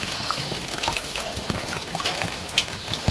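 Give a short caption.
Water dripping and splashing off cupped hands full of wriggling tengra catfish fry into a metal basin: many small, irregular drips and taps.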